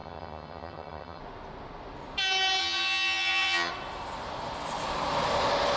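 An EP2K electric locomotive hauling a passenger train sounds one horn blast of about a second and a half. After it, the noise of the approaching train rises steadily.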